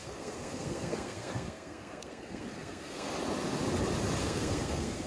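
Ocean surf breaking and washing up a sandy beach, with wind buffeting the microphone; a wave breaks and the wash grows louder about three seconds in.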